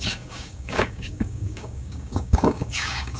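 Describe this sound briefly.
Large glossy paper sheets of a vinyl record's folded insert and sleeve being handled and unfolded: paper rustling and sliding.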